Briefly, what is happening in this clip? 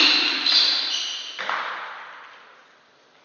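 Table tennis ball clicking off rackets and the table, each hit ringing in the hall.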